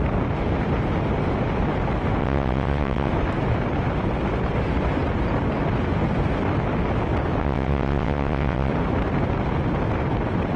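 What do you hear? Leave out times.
Steady, loud rushing noise of a car driving through a road tunnel: air rushing past the car's side window and buffeting the microphone, mixed with tyre and traffic noise.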